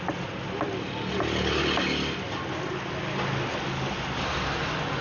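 Street traffic: motor engines running and passing close by, with a few sharp clicks over them.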